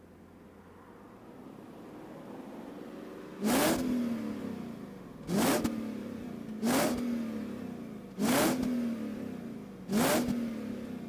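BMW M62B44TU 4.4-litre V8 heard at the stock exhaust tip, idling and then revved in five quick blips, each rising sharply and falling back to idle.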